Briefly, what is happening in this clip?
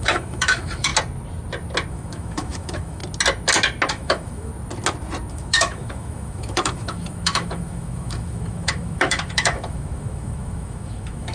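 Metal wrench clicking and ticking against a bolt in short, irregular strokes as the bolt of a replacement airbag impact sensor is tightened by hand. A faint low hum sits underneath.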